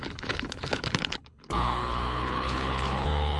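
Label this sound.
plastic bag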